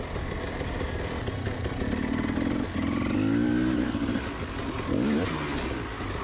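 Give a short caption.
Dirt bike engine running under the rider, its revs rising and falling again and again with throttle changes.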